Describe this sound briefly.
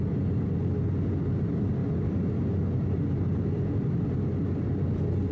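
Steady, deep cabin drone of an Embraer 190 airliner in flight, from its two wing-mounted GE CF34 turbofan engines and the airflow over the fuselage, heard from inside the cabin, with a constant low hum under it.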